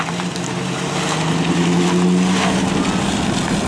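Chevrolet Silverado pickup's engine running as the truck pulls away from the curb, a steady note that rises a little in pitch and grows louder about two seconds in, then eases off.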